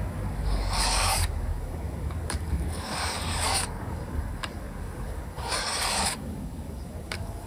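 Steel lopper blade being rubbed along a flat sharpening card, sharpening the bevelled cutting edge: faint rasping strokes, four of them, about one every two and a half seconds.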